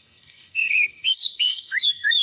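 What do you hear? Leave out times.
Caged Oriental magpie-robin singing loudly in short phrases of quick rising and falling notes.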